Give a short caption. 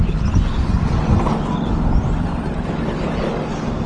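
Electric RC stadium trucks racing.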